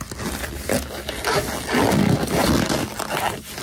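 Disposable gloves being pulled onto the hands: irregular crinkling and rustling with a few sharp clicks, loudest around the middle.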